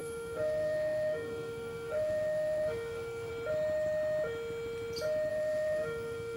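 Railway level-crossing warning siren sounding its two-tone alarm, a higher and a lower note alternating evenly about every three-quarters of a second, signalling an approaching train.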